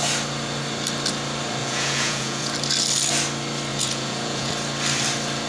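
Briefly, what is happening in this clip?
Small toy car pushed and knocked about on a rough wooden board, giving scattered short clicks and scrapes, over a steady low hum.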